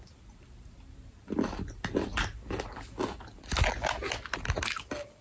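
Biting into and chewing a crisp baked corn tostada (Salmas with chia, flaxseed and rice): a run of sharp crunches that starts about a second in, is loudest around three and a half seconds in, and thins out near the end.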